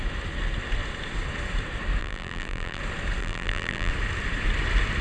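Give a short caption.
Wind buffeting an action camera's microphone while skiing downhill, over the steady hiss and scrape of skis running on groomed snow.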